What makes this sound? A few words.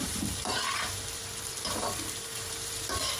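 stirring pan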